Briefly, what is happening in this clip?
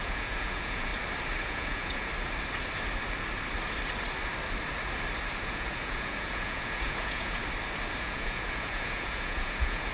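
Steady faint rush of a fast-flowing river current.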